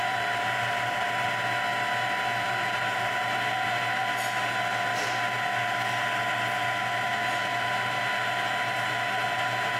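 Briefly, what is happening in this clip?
Printrbot Play 3D printer running, giving a steady high-pitched mechanical whine.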